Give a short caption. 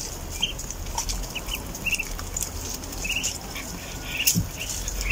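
Ducklings peeping faintly in short high chirps, repeated throughout, with light clicks and taps of bills pecking at corn on concrete.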